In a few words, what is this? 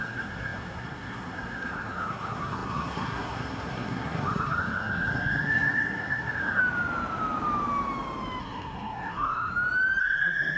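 fire engine siren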